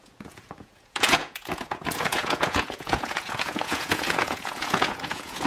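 A plastic ration bag with a peelable seal is pulled open and crinkled, starting about a second in. The sealed pouches inside rustle as they are shaken out, with a couple of low thuds as they drop onto the table.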